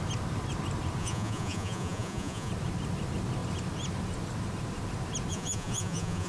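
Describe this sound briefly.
Nuttall's woodpecker nestlings begging from inside the nest cavity: repeated runs of short, high-pitched chattering calls, over a steady low hum.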